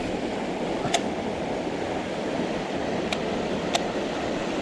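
Mountain stream water rushing steadily over rocks, with a few faint clicks.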